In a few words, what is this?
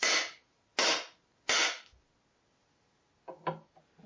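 hammering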